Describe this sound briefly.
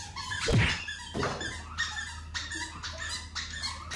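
A leather belt swung by a blindfolded player: a run of sharp slaps and smacks.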